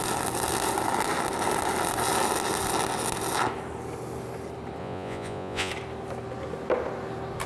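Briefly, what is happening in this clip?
Stick (shielded metal arc) welding arc at 160 amps, crackling and hissing steadily as the electrode runs a bead on steel plate.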